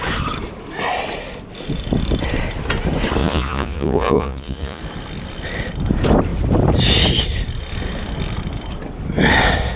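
Wind buffeting the microphone, with water washing around a fishing kayak and a spinning reel being wound against a heavy fish. There are several louder swells, about two thirds of the way through and again near the end.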